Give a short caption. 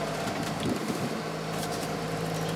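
Sailboat's auxiliary engine running steadily as the boat motors in toward a marina.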